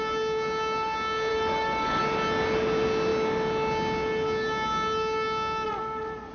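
One long, loud, steady horn-like note rich in overtones, held for about six seconds and sagging in pitch as it cuts off, over a rushing noise.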